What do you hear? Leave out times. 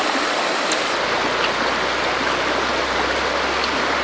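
Shallow stream running over rocks: a steady rush of water, with a few faint clicks.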